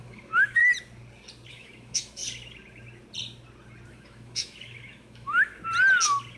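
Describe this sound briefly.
Cockatiels calling.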